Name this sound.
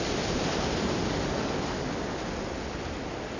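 ocean waves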